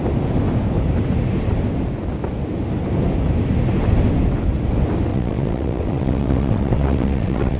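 Steady wind blowing over the microphone, a low rushing rumble that swells and eases a little.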